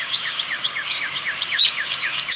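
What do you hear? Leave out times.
Small wild birds chirping and calling.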